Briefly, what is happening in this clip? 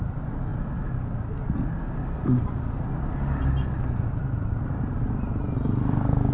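Scooter engine running steadily at low riding speed, with wind rumbling on the on-board microphone.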